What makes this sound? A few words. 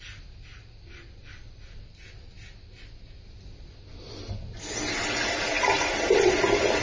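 safety razor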